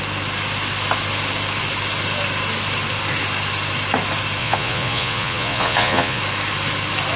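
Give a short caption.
Mutton frying with spice paste in an aluminium pot, a steady sizzle under a steady low hum.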